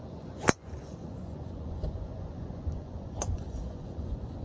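A driver strikes a golf ball off the tee with one sharp crack under a second in. Two fainter clicks follow later, over a low rumble of wind.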